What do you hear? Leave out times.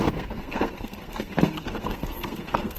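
Mountain bike riding down a rocky singletrack: tyres crunching over loose stones and rock, with the bike rattling and knocking over the bumps.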